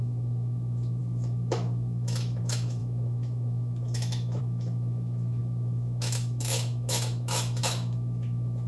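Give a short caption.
Hand screwdriver clicking in short bursts as screws are driven into a Onewheel Pint's rails to hold a skid plate, over a steady low hum.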